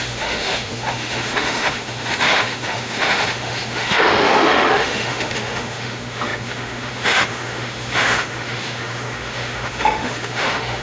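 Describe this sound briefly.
Oxy-fuel gas welding torch flame hissing while welding a steel car chassis rail, swelling into louder rushes several times.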